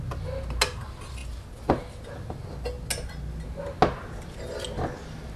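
Small metal pick clicking and scraping against a model car body as the clear plastic windshield is pried loose, with sharp clicks about once a second, the loudest about three and a half seconds in.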